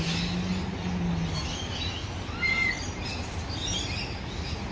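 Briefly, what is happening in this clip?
Wild birds calling in the morning: a constant scatter of high chirps and twitters.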